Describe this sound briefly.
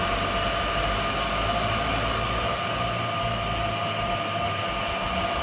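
YCT-200T welding turntable's drive motor running at maximum speed.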